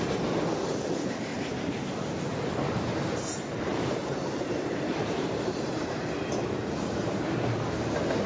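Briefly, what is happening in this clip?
Double-stack intermodal freight cars rolling past, a steady rumble of steel wheels on rail with occasional clicks as the wheels cross rail joints.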